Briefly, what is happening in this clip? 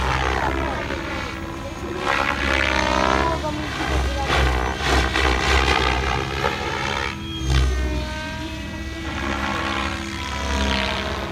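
MSH Protos 700 radio-controlled helicopter flying aerobatics: its rotor blades and drive whine and whoosh, sliding up and down in pitch as it swoops and turns, swelling louder several times as it passes.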